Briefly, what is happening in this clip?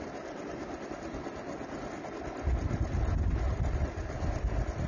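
Outdoor ambience.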